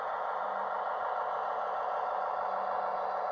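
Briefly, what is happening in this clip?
Gauge 1 (1:32) model goods train, a Dingler BR 261 diesel locomotive hauling tank wagons, rolling steadily along the track: a continuous clatter and rumble of metal wheels on rails.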